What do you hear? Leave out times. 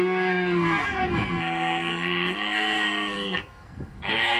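Red deer stag roaring in the rut.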